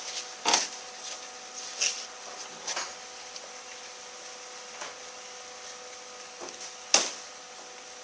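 Occasional light knocks and clatters of shop work over a steady hum, with one sharper knock near the end.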